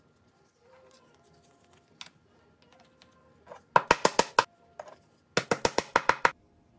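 A small soft-faced hammer tapping a wooden dowel pin down into a walnut part. It strikes in two quick runs of light taps, about seven strikes and then about eight, with a pause of about a second between them. Faint clicks of parts being handled come before the first run.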